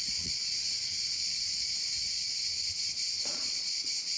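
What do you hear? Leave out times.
A steady, high-pitched chorus of insects, with about five sharp knocks of a padel ball in play standing out through it.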